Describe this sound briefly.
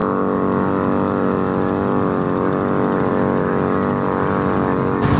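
Polaris RZR side-by-side's engine held at high, steady revs as it churns through deep mud and water.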